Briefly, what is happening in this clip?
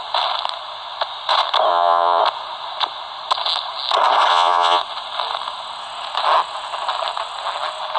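Albrecht AE2990 AFS handheld CB transceiver's speaker hissing and crackling with static as it steps across 27 MHz frequencies, with louder bursts of signal as it passes them.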